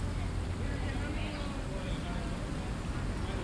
Parque de la Ciudadela, Passeig de Picasso, Barcelona, Barcelona, España - Sculpture Fountain "Homenatge a Picasso" by Antoni Tàpies
Water recording made during World Listening Day.
Barcelona, Spain, 18 July, ~13:00